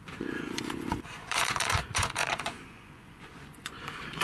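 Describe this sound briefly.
Light handling sounds of small wooden model pieces on a workbench.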